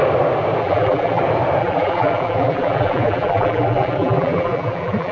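Jet engines of the Buran atmospheric test vehicle running as it taxis: a steady, dense jet rush with a faint high turbine whine above it, easing a little near the end.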